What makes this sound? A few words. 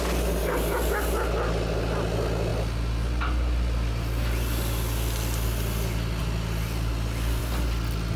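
RC excavator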